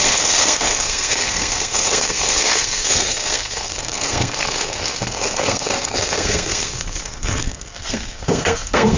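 Tissue-paper wrapping and a clear plastic bag full of jewelry crinkling and rustling as they are handled and pulled out of a cardboard box, with a few sharper handling noises near the end.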